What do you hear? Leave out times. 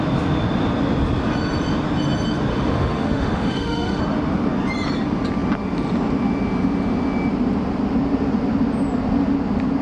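Pesa Fokstrot low-floor tram running with a steady low hum, heard first from inside the passenger cabin.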